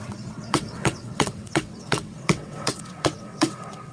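Cold Steel Frontier Hawk tomahawk chopping into the trunk of a small standing tree: quick, sharp strikes of the head into the wood, about three a second, with a short pause about three and a half seconds in.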